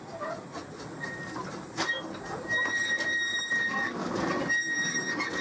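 Small narrow-gauge steam locomotive pulling a coach round a curve, its wheels squealing in high, on-and-off tones over the running of the train. A sharp knock comes about two seconds in.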